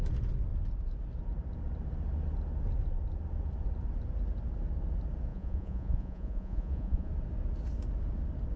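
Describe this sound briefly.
A car driving on the road: a steady low rumble of engine and tyre noise, with a few faint clicks.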